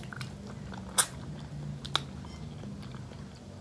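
A person biting and chewing a mouthful of food, quietly, with two sharp crunchy clicks, about a second in and again about two seconds in.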